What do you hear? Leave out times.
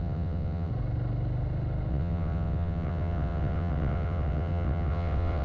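Motorcycle engine running on the move, with heavy wind rushing over the microphone.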